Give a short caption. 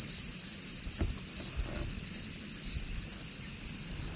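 A steady, high-pitched outdoor insect chorus runs throughout.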